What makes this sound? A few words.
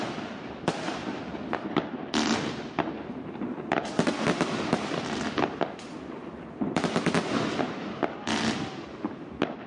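fireworks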